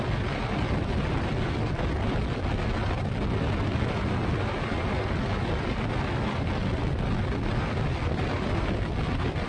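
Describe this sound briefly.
Ultralight trike in flight: its engine and pusher propeller running steadily, heard under heavy wind rush on the microphone.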